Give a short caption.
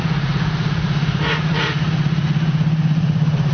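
SunRail commuter train passing: the diesel locomotive's engine drones steadily and grows louder as it approaches.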